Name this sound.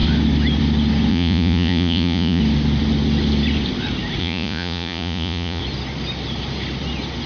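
bird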